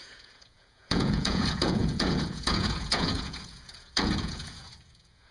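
A hammer beating on the rusted sheet metal around a 2001 Chevy Silverado's wheel well, knocking out rotted metal and old body filler. Six hard blows come about half a second apart from about a second in, then one more a second later. Each blow trails off before the next.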